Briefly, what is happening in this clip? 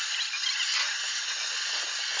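Gas torch flame hissing steadily as it heats the steel sideboard of a scraper bucket so the sideboard can be bent back into line.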